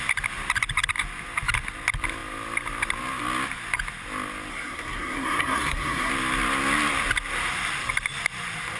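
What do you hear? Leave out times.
2013 Honda CRF250R's single-cylinder four-stroke engine revving up and falling back again and again as it is ridden hard, with wind rushing over a helmet camera. The helmet visor squeaks over the bumps.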